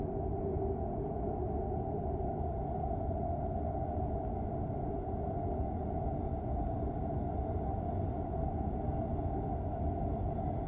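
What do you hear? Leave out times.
Shinbundang Line subway train running at speed through a tunnel: a steady rumble with a constant drone held at two pitches.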